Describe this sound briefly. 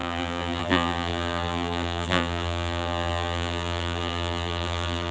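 Diesel engines of a Hyundai Robex 130W wheeled excavator and a farm tractor running steadily.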